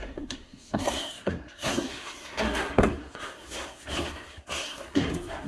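Two boxer dogs moving about a kennel pen by its wire-mesh gate: irregular knocks, bumps and rattles, mixed with brief dog noises.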